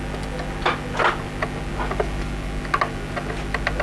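Small irregular clicks and ticks of a hand screwdriver driving screws into the plastic back cover of a Paytm Soundbox, with the plastic case being handled. A few louder clicks come about a second in, and a quick pair a little past halfway.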